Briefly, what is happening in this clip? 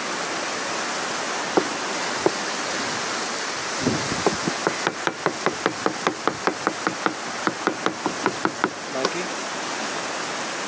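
Kitchen knife chopping raw mince on a plastic cutting board.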